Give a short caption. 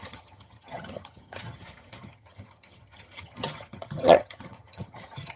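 A pug's irregular, snorting breaths and snuffles as dogs eat at a food bowl.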